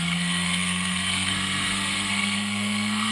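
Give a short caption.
Honda NC30 (VFR400R) race bike's V4 engine running hard on track.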